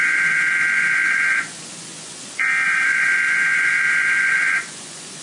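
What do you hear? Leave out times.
Emergency Alert System header.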